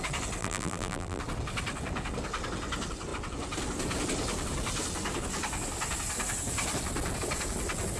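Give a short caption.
Heritage train running along the line, heard from an open carriage window: the carriages rolling on the rails under a steady rush of wind and running noise.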